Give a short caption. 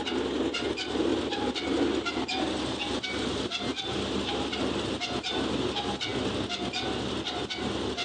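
Wheat thresher driven by a 50 HP tractor running steadily under load: a loud, constant mechanical clatter with a dense rapid rattle, while threshed grain falls from the spout onto a tarpaulin.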